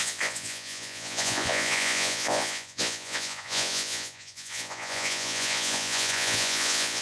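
Large clear plastic packaging bag crinkling and rustling as it is gripped and pulled, with two sharp clicks about two seconds apart.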